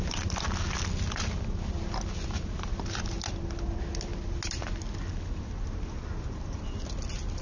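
Handling noise as a hooked tilapia is unhooked by hand: scattered small clicks and crackles, with a loud double click about four and a half seconds in, over a low steady rumble.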